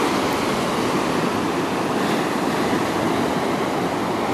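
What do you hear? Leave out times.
Ocean surf breaking and washing up a sandy beach.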